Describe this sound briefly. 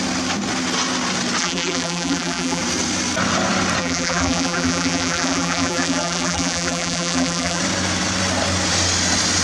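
Steady engine drone of an excavator running, a low rumble with a constant hum.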